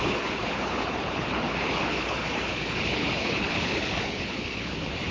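Steady rushing noise like ocean surf, the sound track of a 1989 self-hypnosis cassette played back from tape.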